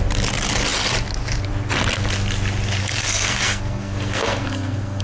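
Paper and packaging rustling and crinkling as a gift is unwrapped and a paper sketch pad is drawn out, in several bursts, the longest and loudest at the start. A low steady hum sits underneath.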